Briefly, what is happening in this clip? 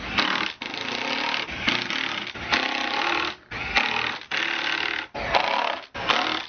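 Cordless driver running in short bursts with brief stops between them, driving screws to mount subwoofers into their enclosure.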